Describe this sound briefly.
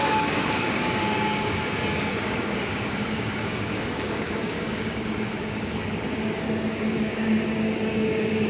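A 48WE electric multiple unit running into the station along the platform, growing louder as it comes close, with a motor whine that falls in pitch as it slows. A steady low electrical hum sounds underneath.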